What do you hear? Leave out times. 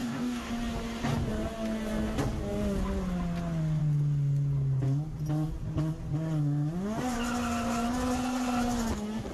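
Car engine heard from inside the cabin, held at high revs.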